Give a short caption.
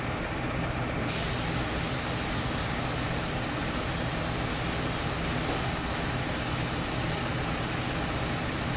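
Paint spray gun hissing steadily over a low, steady machine hum.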